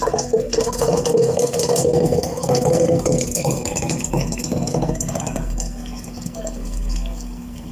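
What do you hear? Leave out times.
Metal clinks of a stainless steel pot.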